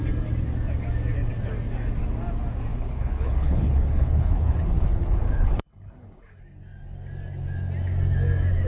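Steady low rumble with faint voices in the background. It cuts out abruptly with a click about five seconds in and fades back up over the next couple of seconds.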